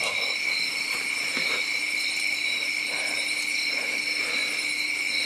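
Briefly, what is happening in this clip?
Chorus of crickets and other insects: steady high trills in several pitches, with a faster pulsing one above them.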